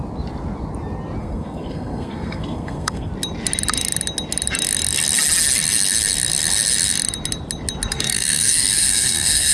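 Fixed-spool spinning reel's drag buzzing as a hooked sea trout takes line. It starts about three and a half seconds in, runs for a few seconds, breaks off briefly with a few clicks, then runs again. A low rumble of wind on the microphone lies under it.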